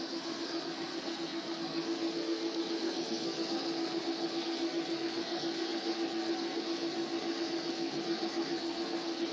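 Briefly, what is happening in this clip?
Audi A6 (4F) TDI diesel engine running at raised idle during a forced diesel particulate filter regeneration, a steady hum over an even rush of mechanical noise.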